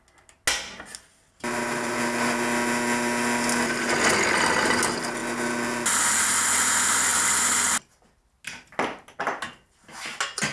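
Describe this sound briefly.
Electric drill running in two long bursts, boring into steel tube for the frame's screws.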